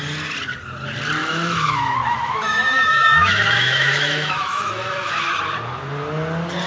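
BMW E46 3 Series drift car sliding in smoky circles: the engine revs up and down again and again while the spinning rear tyres squeal and screech on the tarmac. The loudest point comes about three seconds in, with a brief steady high-pitched screech and a sharp rev.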